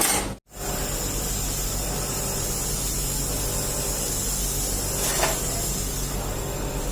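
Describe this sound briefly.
A truck air-brake air dryer on a test bench, being tested after its plunger was fitted, hisses as compressed air vents from its silencer, over the steady hum of the bench's motor.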